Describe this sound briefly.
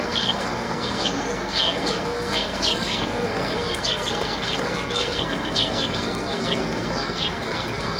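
Small birds chirping in quick, high notes throughout.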